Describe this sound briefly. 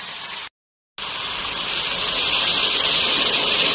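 Chopped onions, chillies and peppers sizzling in oil in a frying pan: a steady hiss broken by brief gaps at edit cuts.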